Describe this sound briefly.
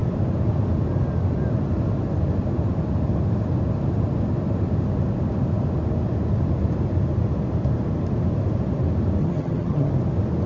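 Steady cabin noise of a Boeing 777-200ER airliner in cruise, heard inside the rear economy cabin: an even low rush of airflow and engine noise.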